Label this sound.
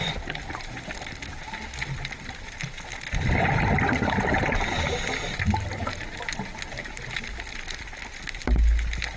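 scuba bubbles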